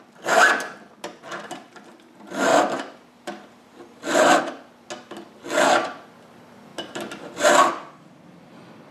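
Round chainsaw file in a Stihl filing guide pushed across a saw chain's cutters in five filing strokes, one every one and a half to two seconds. The guide takes metal off the depth gauge along with the cutter.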